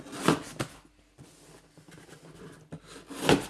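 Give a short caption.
Cardboard parcel being handled and cut open with a pocket knife.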